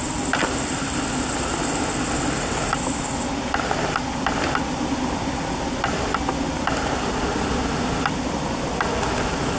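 A dozen or so sharp, short clicks at uneven intervals over a steady background hum.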